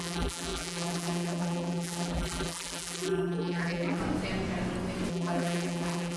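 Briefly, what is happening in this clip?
Claw machine in play: a steady hum runs under a few clicks and knocks as the claw is steered over the plush prizes.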